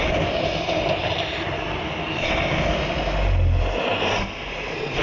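Wooden chair legs being moved and scraped across wooden floorboards, picked up through the floor by a Metal Marshmallow Pro contact microphone, with deep bass thumps that swell loudest about three and a half seconds in.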